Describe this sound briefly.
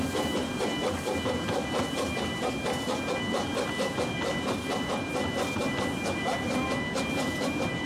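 Quarry Hunslet 0-4-0 saddle-tank steam locomotive No. 3 'Dolbadarn' working a train.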